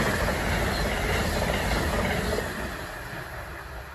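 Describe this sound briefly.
Amtrak passenger train's stainless-steel cars rushing past at speed, wheels rumbling and clattering on the rails.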